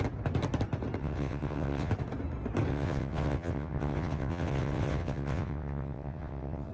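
Fireworks going off in rapid succession: a dense run of bangs and crackles over a low rumble, thinning out about five and a half seconds in.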